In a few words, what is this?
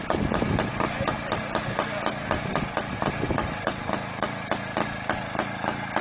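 motorcycle engine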